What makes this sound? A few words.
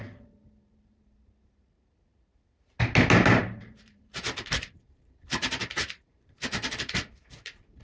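cordless drill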